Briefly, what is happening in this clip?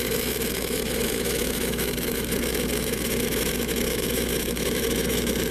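6010 stick electrode burning a downhill root pass on steel pipe.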